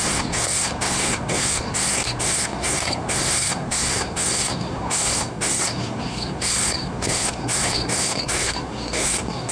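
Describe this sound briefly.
Aerosol can of clear acrylic top-coat shaken hard.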